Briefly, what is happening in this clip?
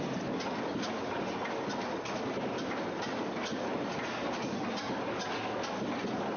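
Vintage stationary gas engines running, a steady loud mechanical clatter of rapid clicks and knocks from their valve gear and linkages.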